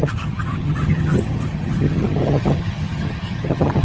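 Low wind rumble and rubbing on a handheld phone microphone, with scattered soft rustles and clicks.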